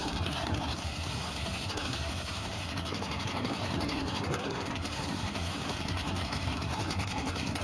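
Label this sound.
car engine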